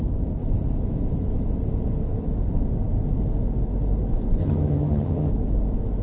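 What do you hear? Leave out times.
Car engine running with a low, steady note.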